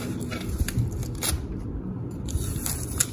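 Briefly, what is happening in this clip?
Masking tape being picked at with a fingernail and peeled off a painted plastic model hull: faint crinkling and rustling with irregular small clicks.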